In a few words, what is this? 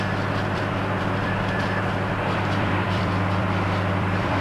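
engine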